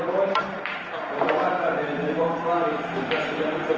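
Pool shot: a sharp click of cue and balls striking about half a second in, a second click of balls colliding a moment later, and a fainter knock about a second after, over the chatter of people talking in the hall.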